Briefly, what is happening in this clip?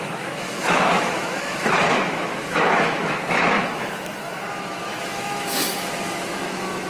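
Piling rig at work on a seawall site, driving a steel cylinder into the ground.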